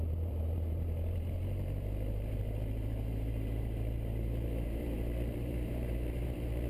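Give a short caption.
Cessna's piston engine and propeller droning steadily, heard inside the cockpit.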